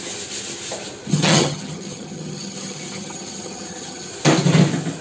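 Dishes being scrubbed in a stainless steel sink, with two clattering knocks as a utensil strikes the sink: one about one and a half seconds in, and a slightly longer rattle near the end.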